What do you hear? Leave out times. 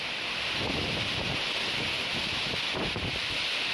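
Heavy rainstorm: a steady hiss of pouring rain and strong wind through the trees.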